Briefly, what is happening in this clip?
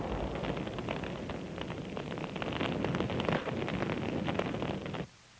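Rushing roar of an explosion and fire.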